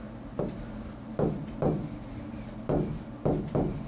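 A stylus writing on a tablet: a run of about seven short scratching strokes, starting about half a second in, as a word is handwritten.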